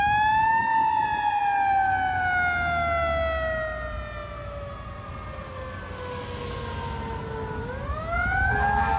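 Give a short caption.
Fire rescue truck's siren wailing.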